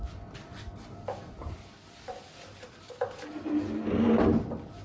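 Light clicks of hair-sectioning clips and tools being handled, ending in a louder knock about four seconds in.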